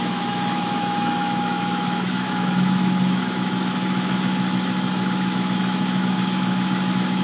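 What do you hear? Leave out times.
Kubota L3240 tractor's diesel engine running steadily.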